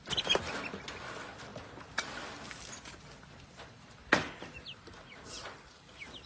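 Young chickens calling with short high peeps, over a clatter near the start and a single sharp knock a little past halfway, the loudest sound, as the cage and its waterers are handled.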